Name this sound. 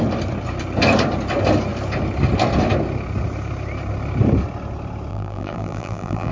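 tractor engine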